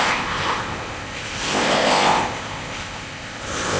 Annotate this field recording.
Rain, Construction, Traffic Sound, Zoom H6 MS